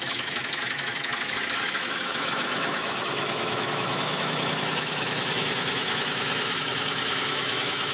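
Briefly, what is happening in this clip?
AEC Regent III RT bus's 9.6-litre six-cylinder diesel engine starting up.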